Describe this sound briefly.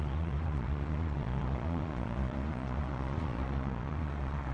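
Car engines running at idle.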